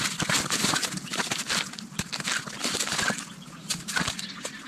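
Rustling and crinkling of a stuff sack being handled and pushed into a backpack, with many scattered clicks and scrapes. A bird calls briefly near the end.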